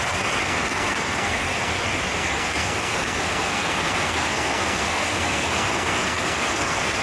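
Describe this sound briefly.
Steady rushing of a rocky forest stream and small waterfall cascading in white water.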